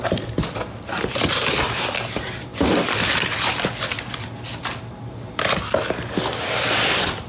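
Crumpled kraft packing paper rustling and crinkling as it is pulled out of a cardboard box. It comes in several louder bouts with short lulls between them.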